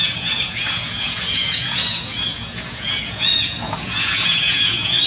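Short high chirping animal calls repeating again and again, with dry leaves rustling under scampering feet.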